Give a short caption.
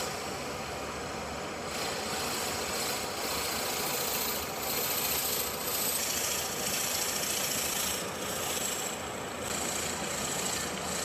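Wood lathe running while a hollowing tool.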